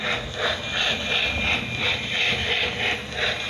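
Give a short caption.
HO scale model of a South Australian Railways F class tank locomotive running with its train: a steady mechanical whirr with a fast, even rhythmic beat.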